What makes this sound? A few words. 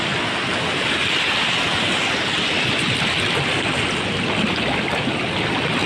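water splashing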